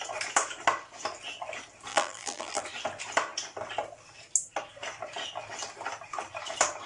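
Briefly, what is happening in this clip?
Yogurt, water, salt and egg being mixed quickly in a large bowl, with rapid wet clicking and clinking against the bowl.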